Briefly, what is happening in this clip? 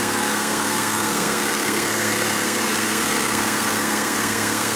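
LEGO V-twin vacuum engine running steadily and fast on the suction of a vacuum-cleaner hose at its intake, with no throttle. The hose's rush of air and the engine's running make one steady sound. The engine starts to lose a little speed from running so long.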